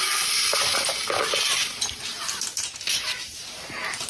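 Light irregular taps, clicks and rustling from a baby crawling on a wooden floor, busiest in the first two seconds and dying down after about three.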